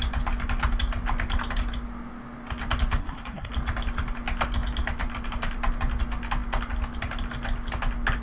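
Typing on a computer keyboard in quick runs of keystrokes, with a short pause about two seconds in, stopping about eight seconds in. A steady low hum sits underneath.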